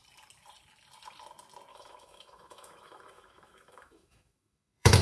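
Hot water pouring from a kettle into a mug, a steady pour lasting about four seconds. Near the end comes a sudden loud knock with a smaller one after it.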